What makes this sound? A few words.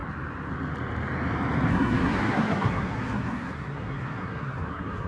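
broom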